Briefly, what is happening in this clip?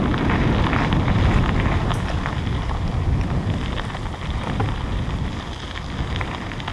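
Bicycle tyres rolling over a gravel trail with a steady crackling crunch, under a low rush of wind on the bike-mounted action camera's microphone.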